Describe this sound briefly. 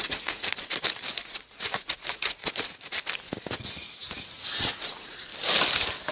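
Footsteps crunching through dry leaf litter and undergrowth, with leaves and stems rustling and twigs crackling in quick, uneven patches.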